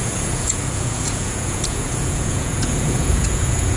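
Outdoor background: a steady low rumble under a steady high-pitched insect drone, with a few faint clicks.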